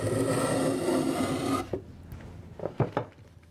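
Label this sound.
hand plane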